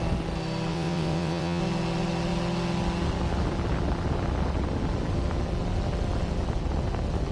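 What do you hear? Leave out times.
Electric motor and pusher propeller of a Bixler RC plane running steadily in flight, heard close up from the onboard camera.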